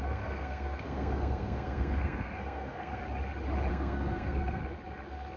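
Boat engine running steadily under way, with a low, gusty rumble of wind on the microphone.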